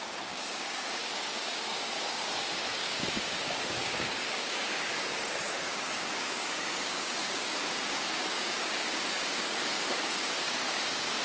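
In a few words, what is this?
stream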